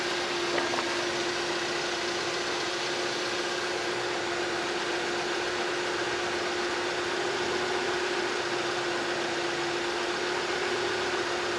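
Steady mechanical hum with one constant mid-pitched tone over a even hiss.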